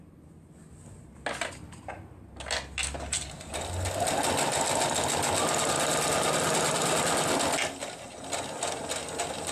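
Electric sewing machine stitching a seam through layered patchwork fabric. After a few clicks it runs steadily at speed for about four seconds, stops sharply, then goes on in slower, uneven stitches.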